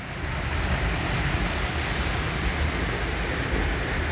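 Steady rush of water from a waterfall and a shallow warm river, with a deep rumble underneath, growing a little louder about a second in.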